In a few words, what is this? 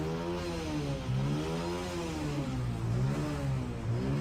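motorcycle engine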